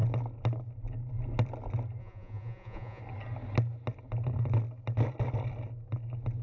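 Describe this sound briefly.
Bicycle riding noise picked up through a handlebar-mounted GoPro Hero 4 in its housing: a steady low rumble from the tyres and bars on concrete sidewalk, with sharp knocks as the wheels cross the pavement joints.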